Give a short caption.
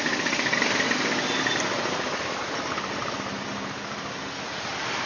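Road traffic passing close by.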